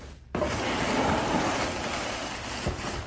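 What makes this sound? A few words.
plastic packaging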